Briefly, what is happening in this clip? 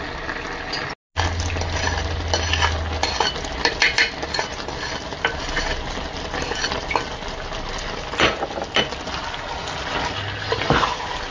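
A wooden spatula scrapes spices off a ceramic plate and stirs sliced doner kebab meat and vegetables in a pot.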